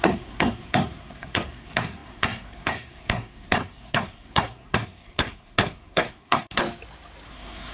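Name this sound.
tool strikes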